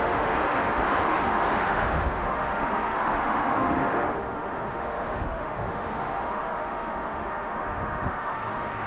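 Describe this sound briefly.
Motorway traffic passing.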